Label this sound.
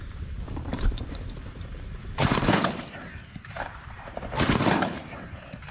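shotgun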